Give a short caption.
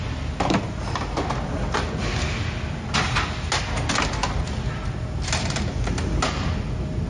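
Plastic covers and parts of a copier's document feeder being handled and taken off by hand: irregular clicks and knocks, over a steady low hum.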